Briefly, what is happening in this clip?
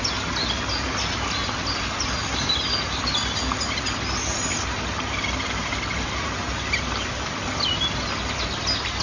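Small birds chirping and twittering in quick runs of short, high notes over a steady background hiss.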